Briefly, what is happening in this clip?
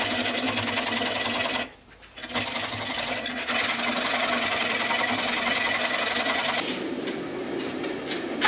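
Hand file rasping over the steel of a forged axe head held in a vise, in quick back-and-forth strokes with a few short pauses.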